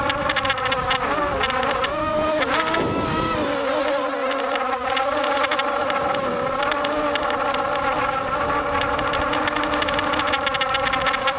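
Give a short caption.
Quadcopter's four EMAX 2300 kV brushless motors and propellers whining steadily in flight, heard from the camera on the craft.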